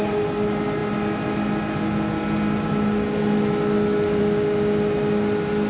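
Engel Victory VC 330/120 hydraulic injection moulding machine running, its pump motor giving a steady hum with a constant tone and overtones.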